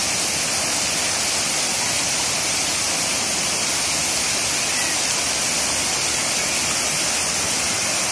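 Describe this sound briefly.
Water cascading over low sandstone ledges of a natural waterfall into shallow pools: a loud, steady rushing roar with no breaks.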